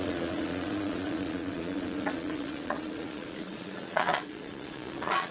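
Water in an aerated koi tank bubbling and fizzing, with a steady mechanical hum that fades out about two-thirds of the way through. A couple of faint clicks in the middle and two brief scuffing noises near the end.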